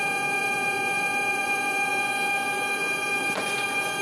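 Steady electrical whine of the 26 V 400 Hz AC supply powering a TRT AHV.5-221 radio altimeter on the test bench, several fixed tones sounding together. A single sharp click about three and a half seconds in.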